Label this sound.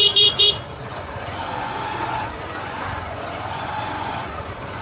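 vehicle horn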